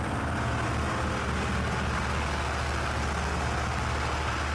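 Steady low drone of the riverboat's MWM four-cylinder diesel engines running.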